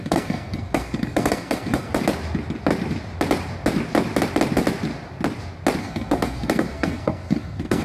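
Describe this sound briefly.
Fireworks firing in a rapid barrage.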